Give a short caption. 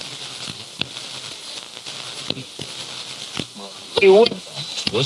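Paranormal Systems MiniBox Plus ghost box sweeping the AM band: steady static hiss chopped by rapid, irregular clicks as it jumps between stations.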